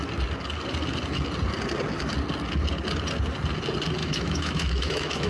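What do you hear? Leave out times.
A 16mm-scale model train running, heard from a camera riding on one of its wagons: a continuous rattle of wagon wheels clicking over the track, with the running of the Roundhouse 0-6-0 electric loco.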